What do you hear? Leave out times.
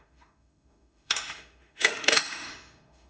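Coins going into a timer box's multi-coin acceptor: a few light knocks.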